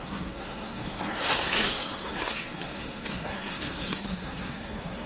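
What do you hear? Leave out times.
Wading through a shallow river: water sloshing and splashing at irregular steps over the steady rush of the flowing stream.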